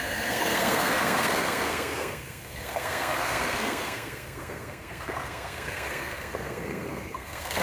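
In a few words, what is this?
waves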